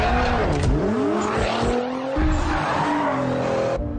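Sports car engine revving, its pitch sweeping up and down several times, with tyre squeal; it cuts off abruptly near the end.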